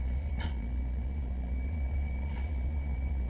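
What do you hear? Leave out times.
City bus slowing to a stop.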